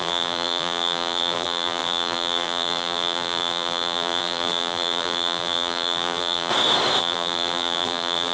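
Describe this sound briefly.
Crickets chirping in a continuous, rapidly pulsing high trill, over a steady hiss.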